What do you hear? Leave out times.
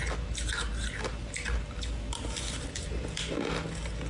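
Crushed ice being bitten and chewed close to a lapel microphone: dense, irregular crunching, one bite after another.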